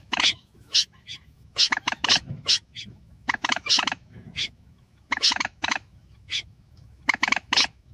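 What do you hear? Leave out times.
Recorded bird-trapping lure calls of moorhen and snipe played together.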